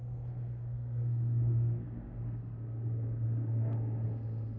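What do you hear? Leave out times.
Aircraft passing overhead.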